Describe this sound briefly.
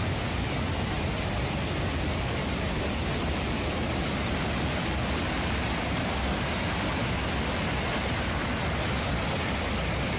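Loud, steady rush of white water tumbling over the rocks of the Düden Waterfall cascade.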